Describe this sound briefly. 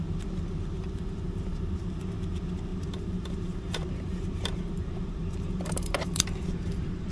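Scattered small metallic clicks and taps of pliers on a brass air-line fitting and nut as it is tightened, over a steady low mechanical rumble.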